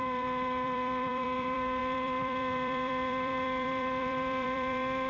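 Hawk Sky RC plane's electric motor and propeller running at steady throttle in flight: a constant whine held at one pitch, with a slight step in pitch just after the start. Under it is a rough rumble of wind buffeting the wing-mounted camera.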